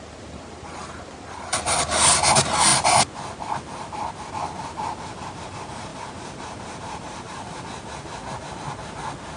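White pencil scratching on toned drawing paper as wing feathers are sketched. A louder stretch of fast scribbled strokes comes about two seconds in and lasts a second and a half, followed by a run of lighter, short strokes.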